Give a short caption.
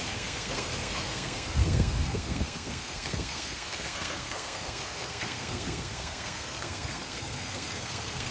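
Hail and heavy rain pelting a lawn, pavement and parked cars: a dense, steady hiss.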